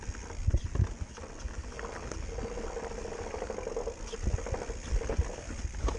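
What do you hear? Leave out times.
Enduro mountain bike descending a rough dirt-and-rock forest trail at speed: steady tyre and trail noise with the bike rattling, and frequent irregular thuds as the wheels hit rocks and bumps.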